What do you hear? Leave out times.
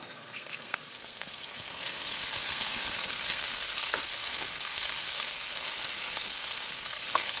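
Oil sizzling steadily in a frying pan as vegetables, turkey and egg are stir-fried for fried rice.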